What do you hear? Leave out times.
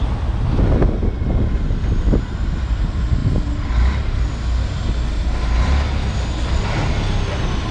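Cars and heavy diesel trucks passing close by in city traffic, a steady low engine rumble with tyre noise.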